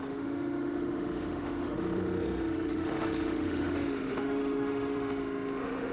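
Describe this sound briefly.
Engine of a Toyota four-wheel-drive heard from inside the cabin while driving a rough dirt track.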